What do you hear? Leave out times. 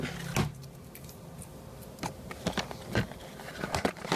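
Hands handling and opening a cardboard model box and its packaging: irregular clicks, taps and crinkles of cardboard, tape and plastic.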